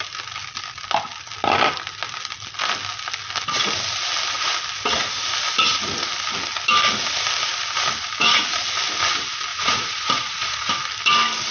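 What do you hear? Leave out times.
Metal spatula scraping and knocking against a wok as fried rice is stir-fried, with many quick strokes over a continuous sizzle.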